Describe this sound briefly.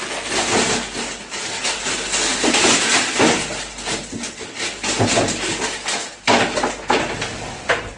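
Dry rustling and handling noises with a few knocks.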